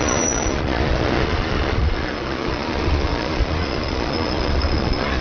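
Diesel-hauled passenger train rolling past with a steady rumble, its steel wheels squealing on the rails in a thin high tone that comes in briefly near the start and then holds from about one and a half seconds in.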